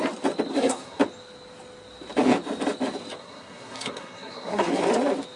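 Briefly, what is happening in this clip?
Rustling and scraping from wiring in plastic loom being worked by hand through a truck's engine bay.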